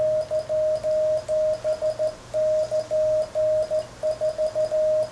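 Hand-sent Morse code (CW) sidetone: a steady tone of about 600 Hz keyed in quick runs of dots and dashes, with a short pause near the end. It is an SKCC-style exchange sent on a combination bug and single-lever key into an Icom IC-7300.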